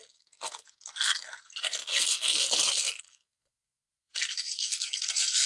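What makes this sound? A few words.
plastic bag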